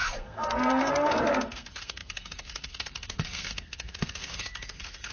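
A cow mooing once, a drawn-out call of about a second that sinks slightly in pitch, followed by a long run of light clicks and ticks.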